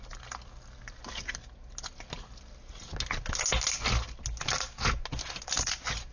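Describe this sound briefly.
Clear jelly-cube slime being squeezed and kneaded by hand, giving clusters of crackling bubble pops.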